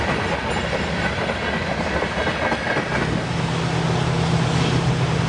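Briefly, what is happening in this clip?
A freight train of covered hopper cars rolls past, its wheels clacking and rumbling on the rails.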